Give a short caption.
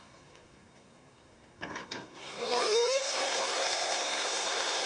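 Cordless drill-driver driving a screw through a foam panel into a wooden batten.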